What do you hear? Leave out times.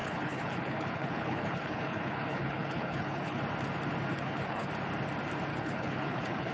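Peterbilt semi truck cruising at highway speed, heard from inside the cab: a steady diesel engine drone under even road and tyre noise.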